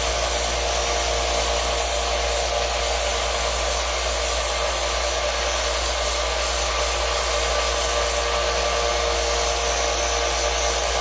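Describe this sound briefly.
Small benchtop belt grinder with an 80-grit belt switching on and running steadily, its motor humming under the rasp of a workpiece held against the moving belt.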